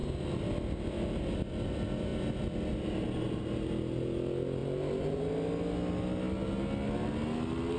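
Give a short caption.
2009 Yamaha YZF-R1's crossplane inline-four engine heard from on board at track speed.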